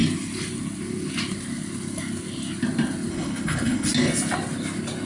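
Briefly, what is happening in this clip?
A fork scraping and clinking against a frying pan and plate as a pancake is lifted out.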